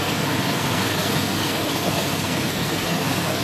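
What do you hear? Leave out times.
Spring onion, grated carrot and tomato purée sizzling steadily in hot oil in a cast-iron pot as they are stirred with a wooden spoon.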